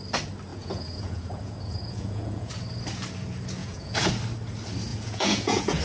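Oil palm fruit bunches thudding and knocking as they are thrown onto a pickup truck's cargo bed: a single knock early, another about three and a half seconds in, then a quick cluster of louder hits near the end. Insects chirp in short repeated calls throughout.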